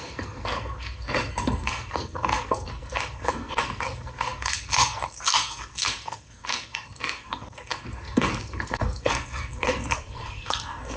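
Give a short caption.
Close-up chewing and wet mouth smacking of someone eating rice and curry.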